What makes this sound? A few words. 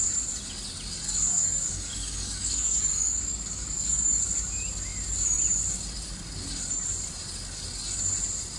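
insects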